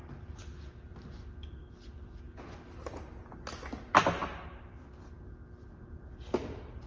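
Tools and parts being handled and set down on a steel workbench. There are a few light knocks, a sharp clank about three and a half seconds in, and a smaller knock near the end.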